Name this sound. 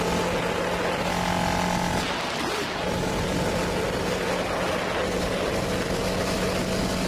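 motorcycle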